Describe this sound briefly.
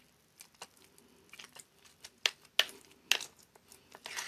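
Hand kneading and stirring a wet fish-bait paste in an enamel plate: scattered sharp clicks and taps against the plate with a few short squelching smears. A plastic packet crinkles as powder is shaken from it onto the mix.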